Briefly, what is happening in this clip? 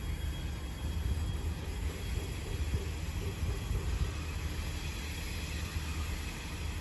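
2ES4K two-section electric freight locomotive approaching with its freight train, a low rumble that slowly grows louder.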